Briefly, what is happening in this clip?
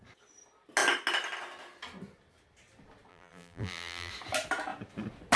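An aluminium beer can clattering on a tiled floor: a series of sharp knocks with short scraping, rattling stretches as it is knocked about and rolls over the tiles.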